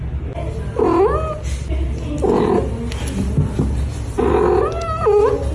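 A cat meowing twice, about half a second in and again near the end, each call bending up and down in pitch, the second one longer. A steady low hum runs underneath.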